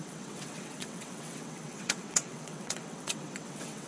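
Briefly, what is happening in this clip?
Hand tools being handled, making scattered light metal clinks.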